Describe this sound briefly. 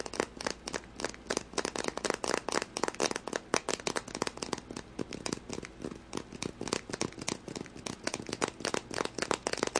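Close-up ASMR tapping and scratching right at the microphone.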